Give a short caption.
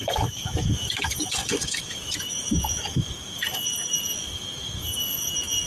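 Insects singing in a steady, high-pitched chorus.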